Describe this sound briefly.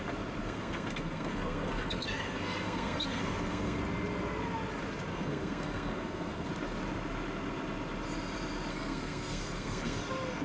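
Caterpillar IT28 wheel loader's diesel engine heard from inside the cab, its pitch rising and falling again and again as the machine revs and eases off while pushing snow with a front plow blade. A few short knocks come through along the way.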